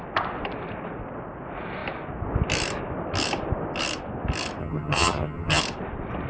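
Ratchet wrench tightening brake caliper bolts: six quick runs of ratchet clicking, evenly spaced a little over half a second apart, starting about two and a half seconds in.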